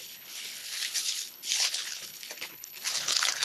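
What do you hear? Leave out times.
Plastic crinkling and rustling in irregular bursts as a diamond painting canvas with its clear plastic cover film is handled.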